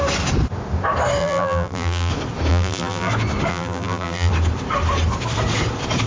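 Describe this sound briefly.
A dog panting, with a few short whines, and light clicks as plastic engine-bay trim is handled.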